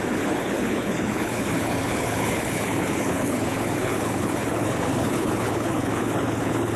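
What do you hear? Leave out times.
Quad bike engine running steadily at riding speed over a dirt trail.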